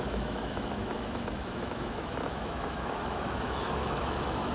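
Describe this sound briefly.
Traffic and a vehicle's engine running, heard from inside a car moving through slow town traffic.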